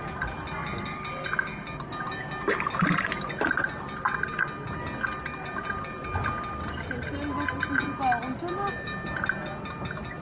Møhlenpris, Bergen, Norwegen - Bergen, science center Vilvite, food roboter
Inside the Bergen science center Vilvite. The sound of a food roboter, that can be feed with artificial food signs and reads out the calories or tells when he is fully feeded or overfeeded... In the background voices of the international visitors.
international sound scapes - topographic field recordings and social ambiences